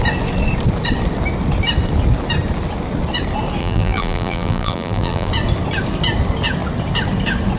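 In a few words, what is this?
bird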